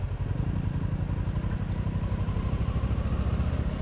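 Motorcycle engine running as the bike rolls slowly along, a steady low throb.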